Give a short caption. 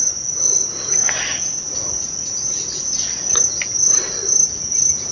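Insect chorus: a steady, high-pitched shrilling held on one pitch, with a few faint clicks.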